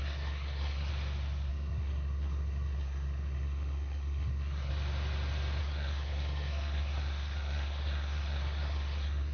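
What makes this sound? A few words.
diesel engine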